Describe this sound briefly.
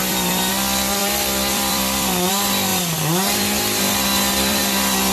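Small gas chainsaw running at high revs while cutting into a wooden door sill.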